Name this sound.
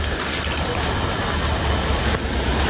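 traffic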